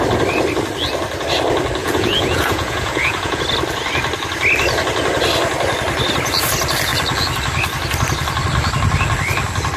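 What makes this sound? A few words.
birds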